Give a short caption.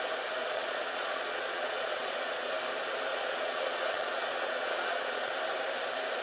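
Steady rushing noise with a few faint steady tones from a harbor webcam's live audio, played through computer speakers.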